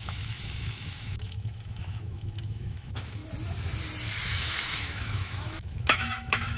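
Diced potatoes and onions sizzling in a pan over a wood fire. About three seconds in, liquid is poured onto them and the sizzle grows louder and hissier; a few sharp clicks follow near the end.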